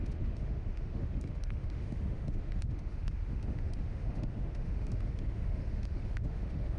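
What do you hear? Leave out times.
Steady rain, with scattered sharp ticks of drops striking close by, under a constant low rumble of wind on the microphone.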